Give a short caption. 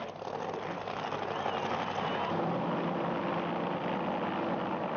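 Funny car drag racing engine, a supercharged V8, running loud and continuously.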